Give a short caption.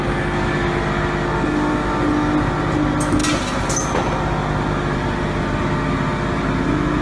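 Sunrise PM-120LT-CNC hydraulic punching machine running a test cycle.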